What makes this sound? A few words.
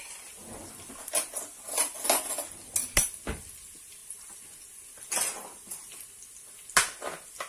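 frying food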